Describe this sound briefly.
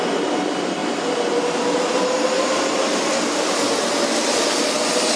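JR West 500 series Shinkansen pulling out and gathering speed.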